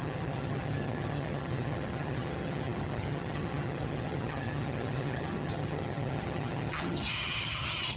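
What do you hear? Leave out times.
Steady hum of a powered-up Matsuura MC-510VG CNC vertical machining center standing idle.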